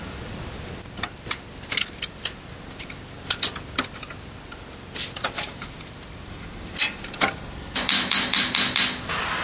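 Screwdriver clicking and scraping in the screws of a Zoeller sump pump's switch-housing lid, with scattered sharp clicks. Near the end comes a quick run of about six ringing taps in one second.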